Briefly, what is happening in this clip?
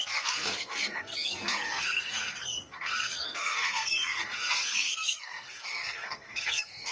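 A group of parrots squawking and chattering, with many short, shrill calls overlapping almost without pause.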